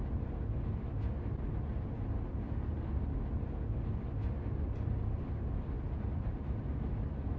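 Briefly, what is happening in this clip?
A steady low rumbling drone, its weight in the deep bass.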